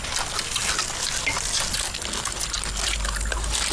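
Close crackling and crinkling from crisp crackers and a plastic bag being handled: a dense run of quick, sharp, irregular clicks. A steady low rumble runs underneath.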